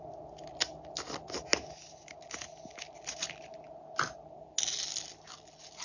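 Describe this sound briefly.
Glossy slime squeezed and folded by hand, with sticky clicks and crackling pops.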